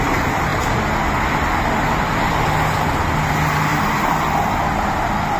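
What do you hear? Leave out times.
City street traffic ambience.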